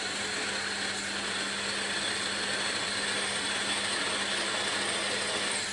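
Milling machine running steadily while a half-inch high-speed steel drill bit, hand-fed on the quill, cuts into a cast rocker arm casting: an even machine hum with a faint high whine over the cutting noise.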